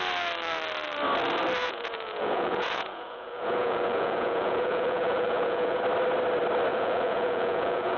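2011 Team Lotus T128 Formula One car's 2.4-litre Renault V8, heard from under the nose: the engine note falls in pitch as the car slows and dips about two and a half seconds in, then holds one steady note.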